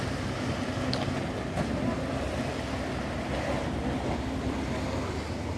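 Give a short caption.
Wind blowing across the microphone over the sea washing against the pier and its rock wall: a steady, low noise.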